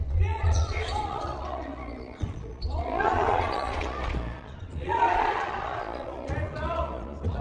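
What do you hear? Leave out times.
Players and spectators shouting and talking in a large, echoing gym during a volleyball rally, with repeated dull thuds from the ball being played and hitting the hardwood floor.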